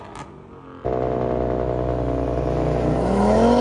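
Car engines as cars pull away hard. The first fades as it drives off. About a second in, another engine starts suddenly, running at a steady pitch, then revs up with rising pitch near the end as it accelerates.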